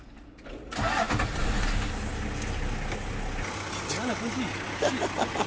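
Toyota Land Cruiser 60 engine starting about a second in, then idling steadily.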